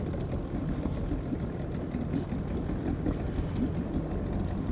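Steady low rumble of open-sea ambience around a small inflatable boat, with small scattered knocks and splashes.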